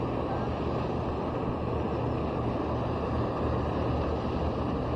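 Steady low drone of a motorboat engine running out on the lake, under an even rushing noise.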